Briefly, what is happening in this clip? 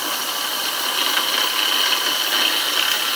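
Small 1930s steam turbine running on steam at about 55 psi.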